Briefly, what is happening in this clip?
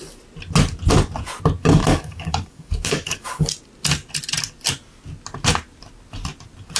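Hard plastic LEGO Technic pieces clicking, snapping and clattering as they are handled and pressed together by hand, with some rustling in between.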